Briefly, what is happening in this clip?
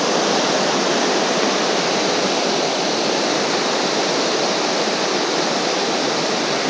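Rain-swollen creek running high.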